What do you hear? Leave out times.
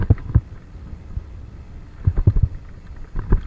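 Mountain bike rattling and clunking as it rides fast over a rough dirt trail: irregular sharp knocks from the bike jolting over bumps, over a low rumble of tyres on dirt.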